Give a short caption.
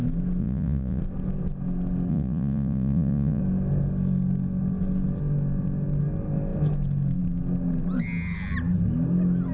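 Jet ski engine running steadily at speed, its pitch wavering as the craft rides over the water, with water splashing against the hull.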